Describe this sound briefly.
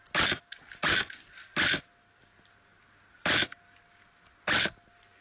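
Airsoft AK-pattern rifle firing single shots.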